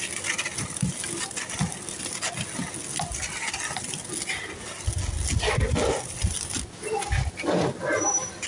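Hands crushing dry lumps of sand-cement mix, the grit and powder crumbling and pattering onto a heap of dry sand and gravel, with scattered crunches and clicks. The crunching is busiest and loudest in the second half.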